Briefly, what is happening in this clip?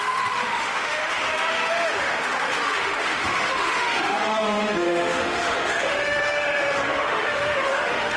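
A basketball being dribbled on a hardwood gym floor, with a crowd of voices chattering and shouting in the gym around it.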